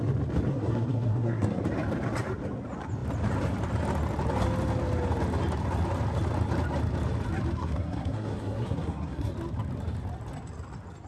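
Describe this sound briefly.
Small rail cart (Battambang lory) running along the track: a steady rumble and clatter of wheels on rails, with sharp clicks over the rail joints.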